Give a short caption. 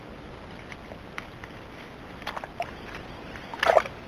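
White-tailed deer feeding on algae at the water's surface: scattered wet clicks and slurping sounds of its mouth in the water.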